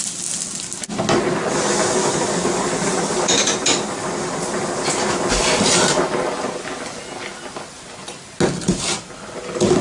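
A saucepan of rice and water coming to the boil on an electric hob, bubbling steadily under a rattling glass lid. Several sharp clinks of the lid against the pan rim as it is lifted off and set back on.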